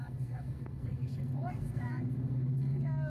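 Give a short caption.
Engine of a motor vehicle passing on the street.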